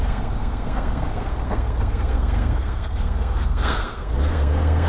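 Motorcycle riding over a rough gravel and rock track: the engine runs steadily under a low rumble of tyre and road noise and wind on the microphone, with a few short noisy swells near the end.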